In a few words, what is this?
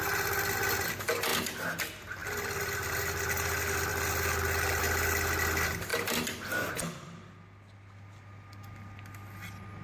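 sewing machine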